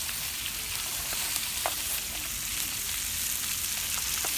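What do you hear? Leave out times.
Fish sizzling on a hot corrugated metal sheet over an open wood fire: a steady hiss with scattered sharp pops.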